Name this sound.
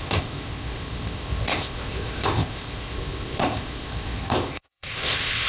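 clicks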